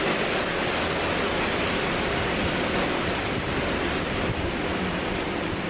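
Hurricane wind and heavy rain blowing steadily, with the gusts buffeting the microphone in a low rumble.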